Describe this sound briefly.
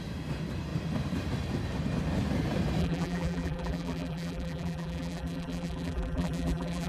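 Freight train of tank cars and covered hoppers rolling past close by: a steady rumble of steel wheels on rail with clickety-clack over the rail joints, swelling and easing in loudness a few times.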